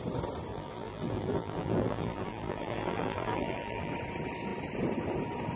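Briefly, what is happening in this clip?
Wind buffeting a phone microphone over the noise of running vehicles and indistinct voices.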